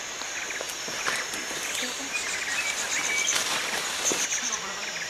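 Forest ambience: a steady insect hum with a few faint bird chirps, and leaves rustling as someone pushes through the undergrowth.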